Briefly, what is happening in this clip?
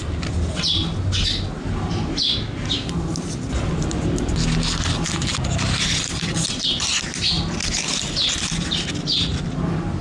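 Candy bar wrapper crinkling and tearing as it is opened, in many short crackles, while birds chirp repeatedly in the background.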